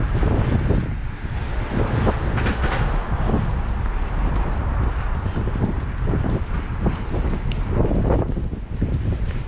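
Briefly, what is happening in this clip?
Wind buffeting the camera's microphone, a heavy continuous low rumble that swells and drops, with the camera-holder's footsteps on the pavement as he walks.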